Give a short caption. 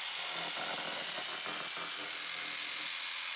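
Electric jigsaw running continuously as it cuts a round hole through the side of a tool case.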